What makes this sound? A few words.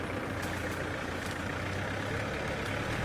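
off-road vehicle engine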